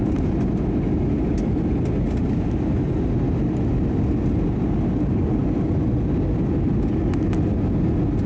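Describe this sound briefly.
Cabin noise inside an Airbus A320-232 on final approach: a steady rumble of airflow and its IAE V2500 engines.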